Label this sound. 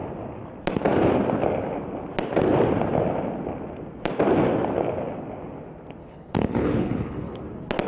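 fireworks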